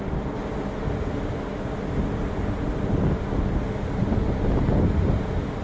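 Steady low rumble of a ship's engine running, with wind buffeting the microphone in uneven gusts.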